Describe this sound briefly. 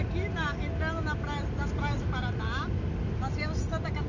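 Steady low rumble of a moving motorhome heard from inside its cab, with voices talking over it.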